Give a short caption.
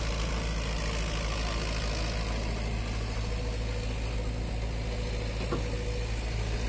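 Hitachi crawler excavator's diesel engine running steadily with a deep hum.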